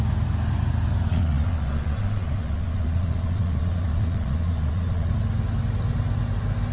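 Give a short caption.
Ford 4000 tractor engine running steadily as it carries the hay grapple.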